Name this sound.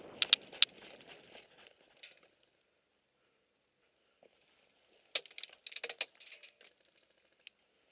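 airsoft gun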